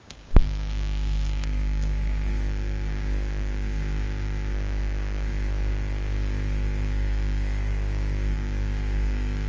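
A sharp electrical pop about half a second in as the commentary sound channel switches on, followed by a steady mains hum and buzz.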